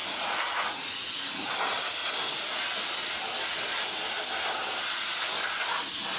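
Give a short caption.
Steam cleaner nozzle jetting steam over a car's engine bay: a continuous loud hiss that wavers as the nozzle moves.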